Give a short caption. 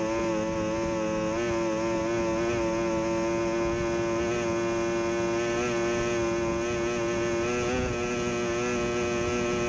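Outboard racing engine of an SST 60 tunnel-hull boat running at full speed, heard from on board, with rushing wind and water. The engine holds a nearly steady pitch.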